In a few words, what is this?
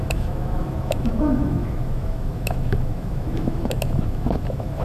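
laptop keyboard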